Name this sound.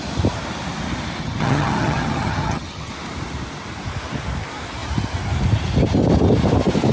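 wind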